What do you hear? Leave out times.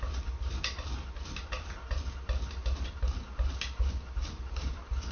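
Kitchen knife blade pressed flat and dragged across chopped garlic and coarse salt on a bamboo cutting board, the salt crystals crunching as they grind the garlic into a paste.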